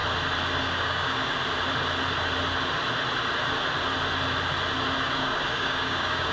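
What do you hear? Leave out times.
Steady rushing air inside a paint spray booth: the booth's ventilation fans running and a compressed-air spray gun hissing as panels are sprayed, with an uneven low hum underneath.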